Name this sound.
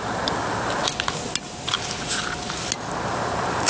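hiss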